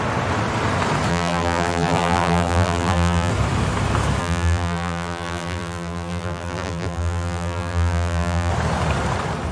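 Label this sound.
car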